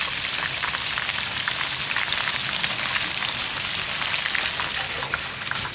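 Hot oil sizzling and crackling steadily as sesame-coated glutinous-rice cheese balls deep-fry, easing slightly near the end.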